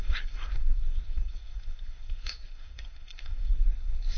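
Wind buffeting the microphone with a steady low rumble, and a duck giving a few short quacks shortly after the start.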